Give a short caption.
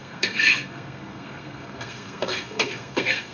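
Metal spatula scraping fried onion slices across a metal karahi to scoop them out of the pan.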